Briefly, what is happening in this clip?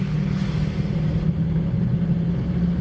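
Steady low drone of a car's engine and tyres heard from inside the cabin while driving in rain, with a few faint brief ticks here and there.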